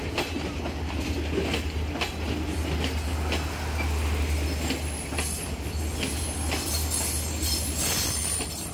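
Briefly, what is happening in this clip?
Class S14 diesel multiple unit passing at close range: wheels clicking over the rail joints in a steady run, over a constant low rumble.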